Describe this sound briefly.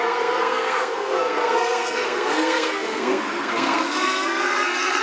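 Several wingless 600 micro sprint cars racing together, their 600cc motorcycle engines running at high revs, with many overlapping pitches rising and falling as the cars accelerate, lift and pass.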